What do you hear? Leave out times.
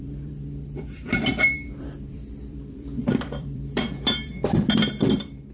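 Metal clutch parts and hand tools clinking and clattering in irregular, separate knocks as a Moto Guzzi clutch is taken apart.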